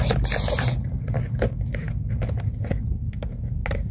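Hands working at a small clear plastic toy package to get a tight piece off: a short tearing rasp about half a second in, then scattered light plastic clicks and crinkles.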